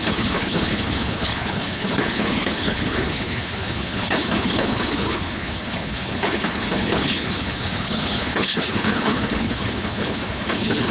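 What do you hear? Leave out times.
Freight train of tank cars rolling past at speed: a steady rush of steel wheels on rail with a rapid clickety-clack of wheels over rail joints.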